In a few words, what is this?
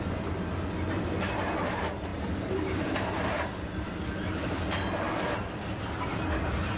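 freight train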